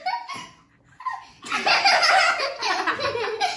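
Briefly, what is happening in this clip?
Two children's voices in short exclamations.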